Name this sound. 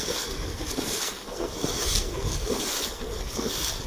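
wading footsteps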